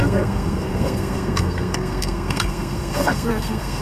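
Steady low rumble of a car's interior while driving, with a few faint clicks.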